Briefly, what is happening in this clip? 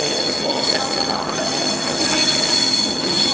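Virgin Trains Class 390 Pendolino electric train rolling past.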